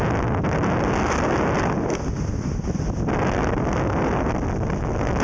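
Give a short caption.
Loud wind rushing over a camera's microphone during wingsuit freefall flight, a dense steady rush with uneven buffeting that swells and dips.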